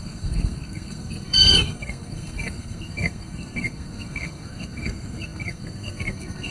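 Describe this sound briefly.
Grey francolin calling.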